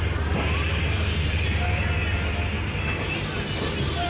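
Passenger train coach rolling slowly out of a station, heard through an open door or window: a steady low rumble with wheel and track noise.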